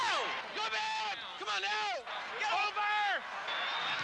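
A man's voice shouting four loud calls about a second apart, each rising and then falling in pitch, from football players set at the line of scrimmage.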